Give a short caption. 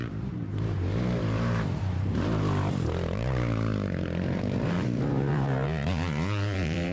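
Off-road engines of race quads and a dirt bike revving up and down over and over through throttle changes as they ride the dirt trail.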